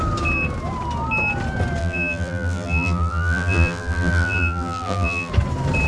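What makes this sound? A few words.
ambulance siren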